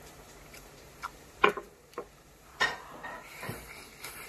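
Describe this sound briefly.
Eating sounds: a few sharp clicks and smacks as metal chopsticks pick up a bite of pancake and it is eaten.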